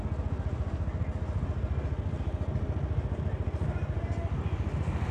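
Small motorcycle engine running steadily close by while riding, a fast, even low pulsing that carries on throughout.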